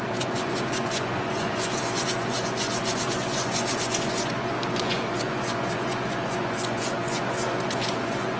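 Toothbrush scrubbing a corroded battery terminal connector with wet baking soda paste: quick back-and-forth bristle strokes, several a second, over a faint steady hum. The baking soda is cleaning off and neutralising lead-acid battery corrosion.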